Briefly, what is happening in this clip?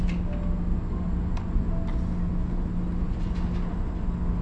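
Cup vending machine at work: a steady low hum with scattered clicks and knocks, and the machine's dispensing door opening for the filled paper cup to be taken out.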